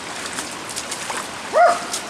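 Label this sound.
dog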